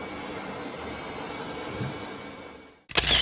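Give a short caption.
Handheld hair dryer running steadily as wet hair is blow-dried.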